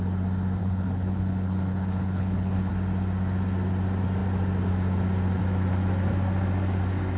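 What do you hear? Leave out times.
Heavy diesel earthmoving-machine engine running steadily at constant speed, with a deep, even hum.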